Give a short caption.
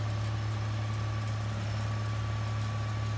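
Massey Ferguson 385's four-cylinder diesel engine running steadily under load while driving a PTO-powered Cel Mak silage harvester cutting berseem.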